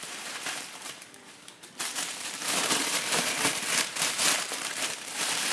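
Plastic packaging and bubble wrap around a camera lens crinkling and crackling as it is handled, faint at first and louder from about two seconds in.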